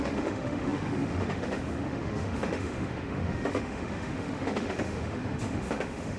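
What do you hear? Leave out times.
Double-stack intermodal train's well cars rolling past: a steady rumble of steel wheels on rail, broken by frequent sharp clicks and knocks from the wheels and cars.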